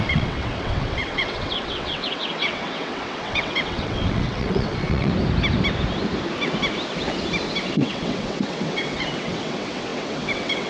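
Birds calling repeatedly with short, high chirps scattered throughout, over a steady outdoor rush of noise. A single sharp knock about two-thirds of the way through.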